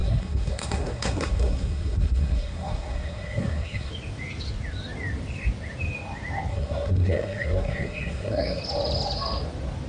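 Small birds chirping in quick short notes, busiest from about three and a half seconds in, over a low rumble, with a few sharp clicks about half a second in.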